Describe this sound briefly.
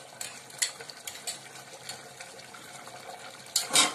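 A metal spatula stirring thick curry in an aluminium pressure cooker, scraping and knocking irregularly against the pot's sides and rim over a steady low hum.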